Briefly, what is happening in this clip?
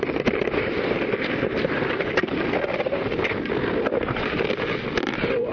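Skis sliding and pushing through deep snow, heard on a body-mounted action camera as a steady rough rumbling hiss with scattered small knocks from the skis and poles.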